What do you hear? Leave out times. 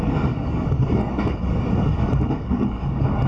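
Sobu Line commuter train running at speed, heard from inside the carriage: a steady rumble of wheels on rails and running gear.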